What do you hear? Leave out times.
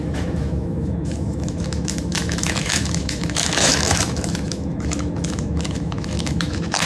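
Panini Prizm card pack's plastic-foil wrapper crinkling and tearing as it is opened, in irregular crackly bursts.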